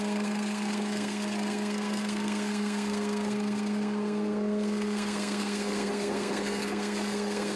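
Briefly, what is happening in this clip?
Billy Goat KV600 walk-behind leaf vacuum running at a steady speed: its engine and fan make a loud, constant drone with a strong steady hum, the air noise of leaves being sucked in over it.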